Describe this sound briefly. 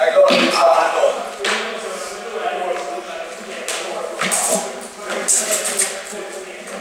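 Indistinct voices carrying in a large hall, broken by several sharp clicks and knocks from fencing: blades meeting and feet striking a wooden floor.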